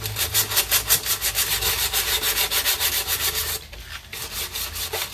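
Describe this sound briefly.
Bronze wool pad scrubbing the metal top of a gas camp stove in rapid back-and-forth strokes, grinding off baked-on grease and crust.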